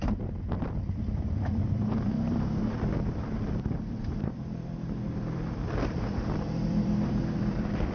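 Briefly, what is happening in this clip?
Off-road vehicle engine running under load during a tow-strap recovery of a side-by-side stuck in sand, getting louder a couple of times, with wind buffeting the microphone.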